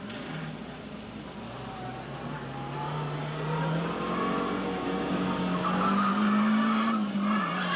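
A Toyota Starlet hatchback's engine revving hard on a gymkhana run, its note climbing in pitch, with the tyres squealing through a turn. The revs and the tyre noise are loudest about two-thirds of the way in, then the engine note falls away as the driver lifts off.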